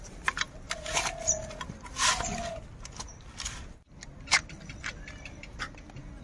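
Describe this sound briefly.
Dry twigs snapping and crackling as they are broken by hand and packed into a clay stove, with a dove cooing in short paired calls behind. After a break, a few light clicks from handling a matchbox.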